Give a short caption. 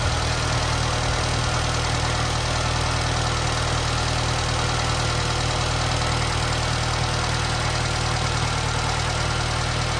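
Subaru Sambar's rear-mounted 658 cc four-cylinder Clover 4 engine running steadily at idle.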